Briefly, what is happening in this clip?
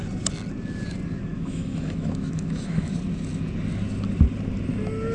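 Plastic toy excavator scraping and scooping gravel, with small stones clicking now and then over a steady low hum.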